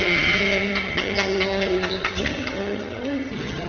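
Basketball court sound in an almost empty gym: players' voices and scattered sharp clicks, with a steady high tone over the first second. Near the end comes a low whoosh from the broadcast's replay transition effect.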